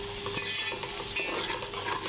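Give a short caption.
Sliced onions and cumin seeds sizzling in hot oil in an aluminium pot, with a steel spoon stirring and scraping against the pot's metal bottom.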